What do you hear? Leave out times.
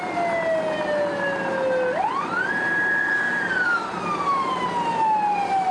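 Emergency-vehicle siren sounding from inside the responding vehicle's cabin.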